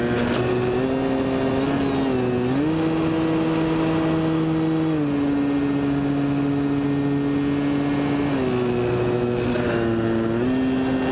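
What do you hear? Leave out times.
Motor and propeller of a radio-controlled scale de Havilland Tiger Moth biplane model heard from on board in flight: a steady drone whose pitch steps up and down several times with throttle changes.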